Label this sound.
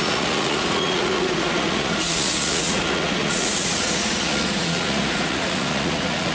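train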